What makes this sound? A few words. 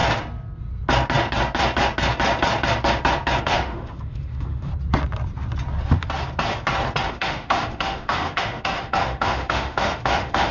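hammer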